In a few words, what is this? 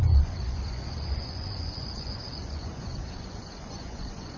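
cricket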